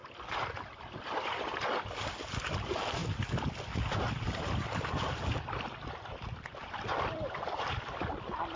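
Shallow water splashing and sloshing without a break as people wade and work a polo basket trap. The sound gets louder about half a second in.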